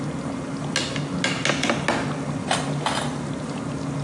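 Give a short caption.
Chicken korma simmering in a pot while a slotted spatula stirs the thick sauce, over a steady low hum.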